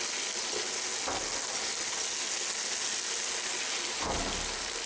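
Onion, tomato and spice masala sizzling in oil in a non-stick pan, with a steady hiss, while a wooden spatula stirs it, scraping the pan about a second in and again near the end.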